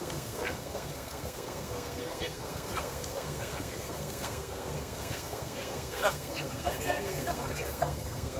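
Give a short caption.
Wind buffeting the microphone aboard a small fishing boat.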